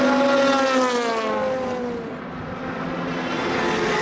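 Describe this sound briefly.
Endurance race cars, both GT cars and a sports prototype, passing one after another through a fast bend. Their engine notes overlap and sweep down in pitch as each car goes by, with some rising again as they accelerate away.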